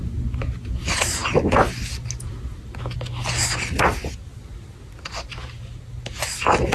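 Thick-paper pages of a large colouring book being turned by hand, a soft papery swish every couple of seconds.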